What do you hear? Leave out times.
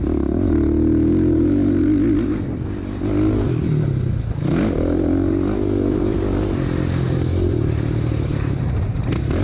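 KTM dirt bike engine revving hard as it laps a motocross track, heard on board: the pitch rises and falls with the throttle and dips briefly several times as the rider shifts or rolls off for corners.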